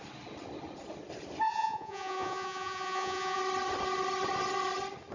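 Train horn sounding a brief higher toot about one and a half seconds in, then one long steady blast of about three seconds that cuts off sharply, over the rumble of the carriage running on the rails.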